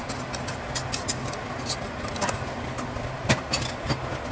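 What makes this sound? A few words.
metal pot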